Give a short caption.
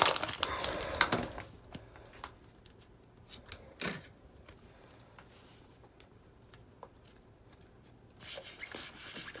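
Foil wrapper of a Pokémon TCG booster pack being torn open and crinkled by hand. A few light crackles come first.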